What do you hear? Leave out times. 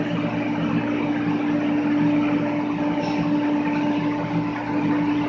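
Amtrak Acela Express trainset standing still, its onboard equipment giving a steady hum: one constant mid-pitched tone with fainter higher ones over a soft hiss.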